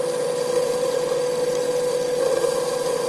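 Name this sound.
metal lathe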